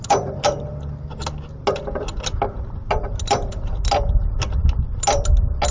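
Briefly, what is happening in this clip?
Ratchet wrench clicking in short irregular runs as a bolt under a GY6 150cc engine is loosened for an oil change.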